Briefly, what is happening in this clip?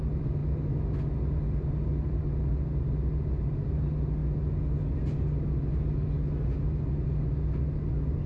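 Steady cabin drone inside an Airbus A320 in flight on its descent: engine and airflow noise with a strong low hum and a few faint ticks.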